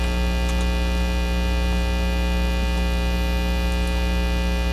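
Steady electrical mains hum with many overtones, unchanging throughout. A few faint clicks sound near the start and about four seconds in.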